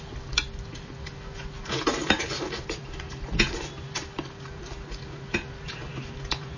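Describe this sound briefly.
Chopsticks clicking and scraping against a ceramic bowl and serving dish of braised fish, with eating noises in between, over a faint steady hum.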